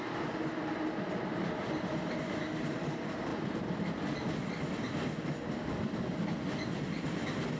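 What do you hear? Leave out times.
Deutsche Bahn ICE high-speed train rolling past a platform: a steady rumble of wheels on rail with light clicking over the rail joints.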